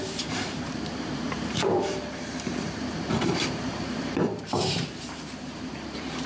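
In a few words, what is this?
knife chopping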